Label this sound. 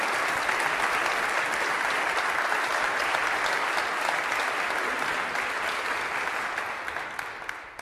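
applause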